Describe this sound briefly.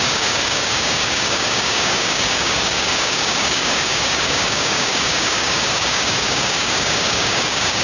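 Kapuzbaşı waterfall: a steady, dense rush of falling water.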